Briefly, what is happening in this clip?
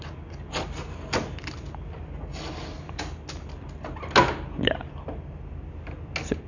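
Blue protective tape being peeled off the white plastic casing of a Daikin MC55UVM6 air purifier, and its side panel being unclipped: scattered plastic clicks and knocks.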